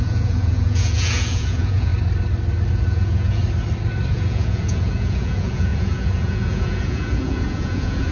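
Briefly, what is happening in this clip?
BNSF freight train led by GE ES44C4 diesel locomotives approaching and passing a grade crossing.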